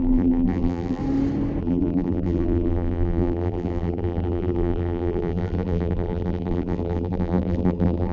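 Mitsubishi IGBT-VVVF inverter and traction motors of a Sotetsu 10000 series train whining in a steadily rising pitch as the train accelerates. The whine rises for about five seconds and then fades, leaving the rumble of the wheels on the rails, heard inside the passenger car.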